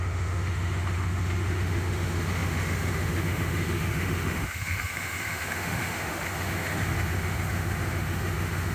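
GM 6.5-litre turbo-diesel V8 idling loud and steady shortly after a cold start, with its new DS4 injection pump timed on the aggressive side at −1.6. The sound dips briefly about halfway through.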